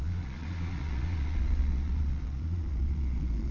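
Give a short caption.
Deep, steady rumble with a faint hiss above it, like a vehicle or wind rumble in a film soundtrack.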